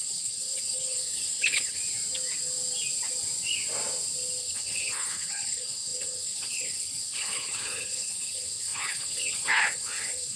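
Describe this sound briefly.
Crows cawing several times.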